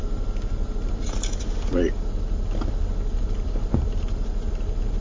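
Steady low hum inside a car, with a few soft clicks and knocks as a metal spoon digs into a carton of hard ice cream.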